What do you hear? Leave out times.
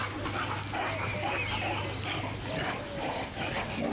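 Two dogs, a boxer and a Dogue de Bordeaux, playing rough: panting.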